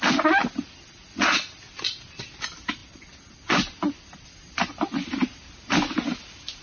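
Long-poled harvesting sickle (egrek) knocking and scraping against an oil palm's frond bases in irregular strokes, the loudest about a second in. A steady high insect drone runs under it.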